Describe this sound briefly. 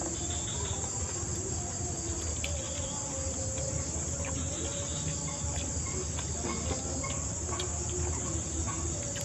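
Steady, unbroken high-pitched trilling of an insect chorus.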